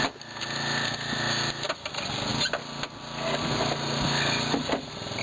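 Small petrol engine of a hydraulic rescue tool's power unit running steadily. Sharp cracks and creaks of sheet metal come through it at intervals as the tool's jaws crush a car's front wing.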